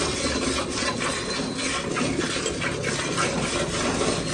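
Hand milking of a Gir cross cow: jets of milk squirting into a bucket, a rhythmic hissing stroke about two or three times a second as the teats are pulled.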